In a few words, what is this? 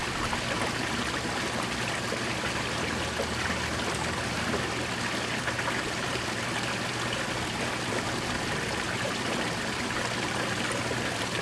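running water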